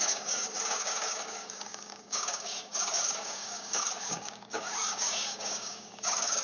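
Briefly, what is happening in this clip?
Electric drive motor and gears of a vintage Radio Shack Tormentor RC monster truck whining as it drives in low range, cutting out and starting again several times.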